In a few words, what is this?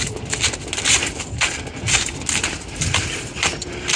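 footsteps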